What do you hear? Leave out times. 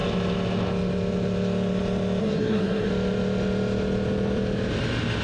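Motorcycle engine running under way, its pitch wavering up and down.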